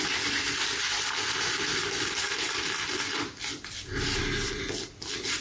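Semogue 820 boar-bristle shaving brush working shaving-soap lather on the face: a faint, quick crackling scrub of bristles through the lather, pausing briefly about three and a half seconds in.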